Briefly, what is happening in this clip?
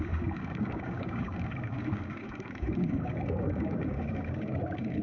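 Underwater gurgling and bubbling from scuba divers' exhaled regulator bubbles, with steady water noise, picked up through an underwater camera.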